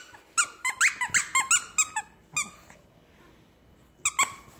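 Squeaker in a plush mallard duck dog toy squeaking as a Yorkshire terrier bites and tugs at it. There is a quick run of about a dozen short squeaks over the first few seconds, then two more near the end.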